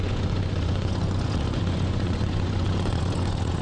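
Harley-Davidson Heritage Softail V-twin running steadily at cruising speed, a low drone under a steady rush of wind on the moving bike.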